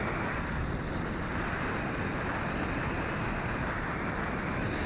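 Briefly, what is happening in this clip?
Steady in-flight noise of a Multiplex EasyStar II RC plane as picked up by a camera mounted on its fuselage. The pitch of the noise wavers slowly up and down.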